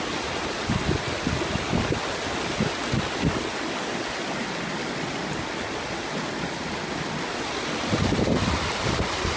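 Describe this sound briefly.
Mountain stream rushing and splashing over rocks in a steady, even rush of water.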